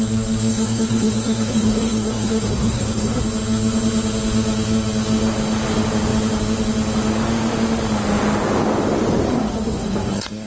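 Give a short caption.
Quadcopter's four brushless motors (Multistar 2213-980) spinning 9x4.7 Gemfan props, a steady drone heard from the camera riding on the frame.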